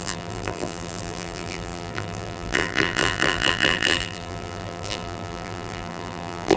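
A wooden spoon knocked against the rim of a slow-cooker crock, about seven sharp taps in quick succession around two and a half to three and a half seconds in. Near the end the glass lid clinks and rattles as it is set back on the crock.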